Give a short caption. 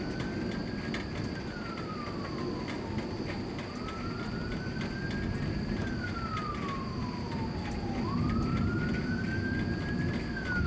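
Emergency vehicle siren in wail mode.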